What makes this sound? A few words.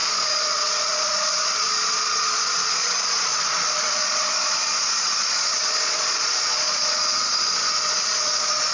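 RC helicopter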